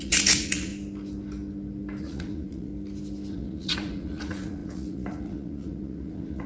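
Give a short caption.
A sheet of printer paper being handled and flattened on a wooden table: brief rustles.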